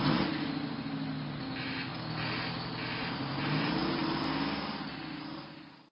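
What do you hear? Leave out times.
A lorry engine pulling away and accelerating.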